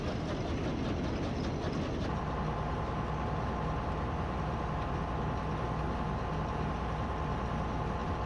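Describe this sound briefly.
Farm tractor engines running steadily with a silage elevator conveyor carrying chopped corn silage up onto the pile.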